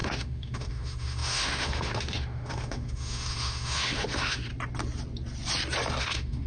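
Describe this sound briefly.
Sheets of matte-paper planner stickers rustling and sliding against each other as they are flipped through by hand, faint.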